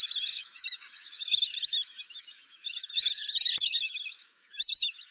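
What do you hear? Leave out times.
A flock of fulvous whistling ducks calling, many short whistled calls overlapping.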